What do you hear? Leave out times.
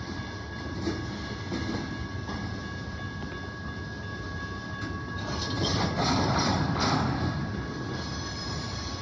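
Freight cars rolling past on the rails, their wheels rumbling and knocking over the track.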